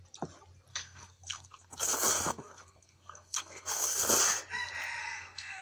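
Close-up mouth sounds of eating rice noodles: two loud slurps, about 1.5 and 3.5 seconds in, each under a second, with small wet clicks and chewing around them.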